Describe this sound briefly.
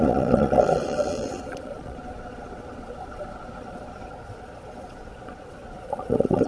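Scuba diver's exhaled breath bubbling out of the regulator.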